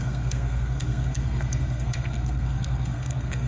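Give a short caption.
Tabby cat eating wet pâté cat food from a plate: a run of small, irregular wet clicks and smacks from its chewing and licking, over a steady low hum.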